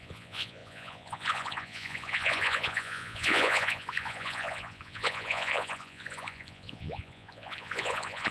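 Shallow river water splashing and sloshing in irregular bursts, as from someone wading through it.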